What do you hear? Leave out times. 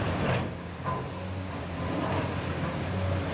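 Caterpillar 390D excavator's diesel engine running steadily under load as the bucket works at a building wall, with loud crashes and clatter of concrete and rubble breaking away and falling at irregular intervals.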